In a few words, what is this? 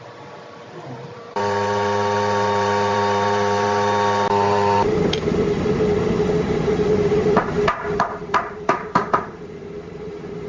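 mallet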